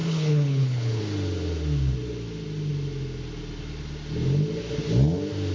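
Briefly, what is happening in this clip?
Mazda 3 2.0-litre four-cylinder heard at the tailpipe of its Borla cat-back exhaust, with the car standing still.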